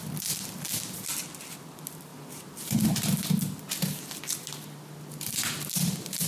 onion rolling on counter and on wood table
food, onion, roll